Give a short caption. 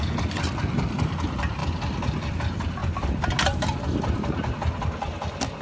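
Fishing boat's engine idling steadily.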